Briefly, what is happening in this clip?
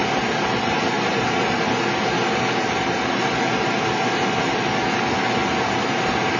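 Homemade wood-block burner running under stable self-sustaining combustion.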